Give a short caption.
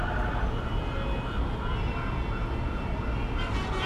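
Busy city street traffic: a steady rumble of engines.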